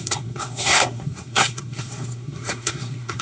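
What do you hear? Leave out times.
Packaging being handled and opened: soft scraping and rustling.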